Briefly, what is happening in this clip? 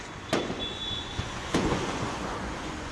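Aerial fireworks shells bursting some way off: about a dozen sharp bangs at irregular intervals, over steady road traffic.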